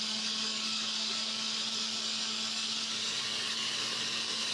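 Osterizer 10-speed blender running steadily, whirring a liquid smoothie of fruit, kale, yogurt and apple juice. It holds one even motor pitch throughout, over a dense hiss.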